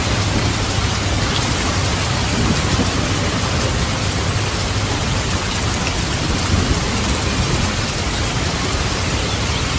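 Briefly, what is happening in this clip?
Steady heavy rain falling.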